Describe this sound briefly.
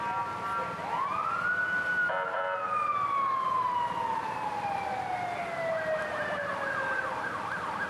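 Emergency-vehicle sirens.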